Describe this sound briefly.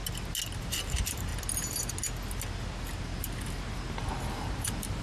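Light metallic clicks and clinks at an irregular pace, as a steel anti-rattle clip and brake pad are worked into place on a disc brake caliper by hand.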